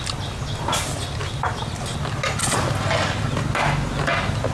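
Close-up eating sounds: chewing a mouthful of papaya salad, with chopsticks clicking against a metal bowl in irregular short clicks.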